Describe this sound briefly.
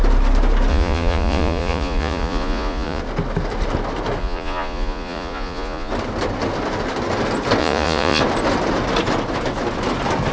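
Steady rain on the van's roof.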